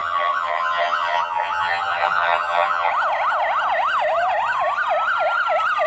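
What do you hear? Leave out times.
Fire engine sirens.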